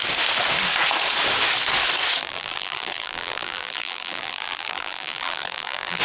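Miniature bull terrier tearing and chewing a cardboard box: a dense, continuous crackle of ripping and crushing cardboard, easing off briefly about halfway.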